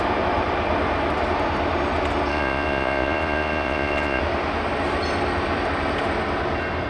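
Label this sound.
crossing bell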